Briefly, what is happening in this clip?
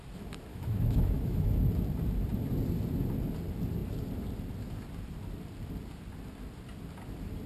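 Thunder rolling over steady rain.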